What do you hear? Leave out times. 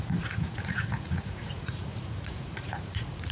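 Plastic spoon stirring a thick, sticky paste in a small glass bowl: faint, irregular wet squelches and light clicks of the spoon against the glass.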